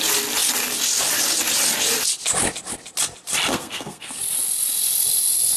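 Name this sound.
plastic bag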